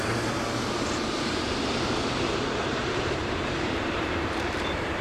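Boeing 777-300ER's GE90-115B turbofan engines running at low thrust as the airliner taxis, a steady jet noise with a low hum that fades about four seconds in.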